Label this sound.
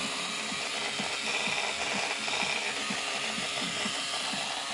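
electric shaver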